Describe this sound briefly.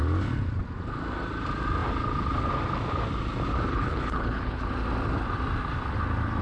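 Yamaha XTZ 250 single-cylinder motorcycle being ridden, its engine running under way with wind rushing over the helmet camera's microphone.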